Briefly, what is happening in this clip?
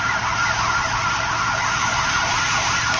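Emergency-vehicle siren sounding without a break, a fast, even warble over a steady tone.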